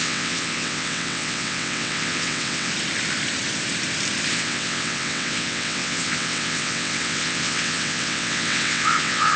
Japan, Nagasaki, KitamatsuuraOjika, Nozakigō, 野崎港 - Nozaki Island Emergency Warning System Test
Nozaki Island is now uninhabited but the loudspeaker emergency warning system is maintained for visitors.
17 April 2019